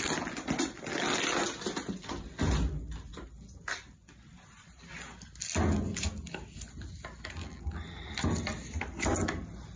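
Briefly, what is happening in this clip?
Cat food being served.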